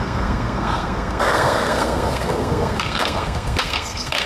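Skateboard wheels rolling over stone paving, then several sharp clacks and knocks as the board strikes the ledge and ground in a bail.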